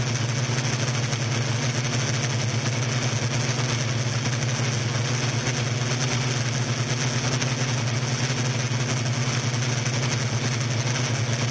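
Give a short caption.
Yuneec Typhoon Q500 4K quadcopter's motors and propellers humming steadily, heard from on board the drone.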